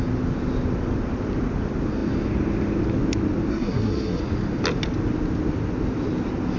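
Steady low outdoor rumble with a faint droning hum through it, and two small clicks, about three and about four and a half seconds in.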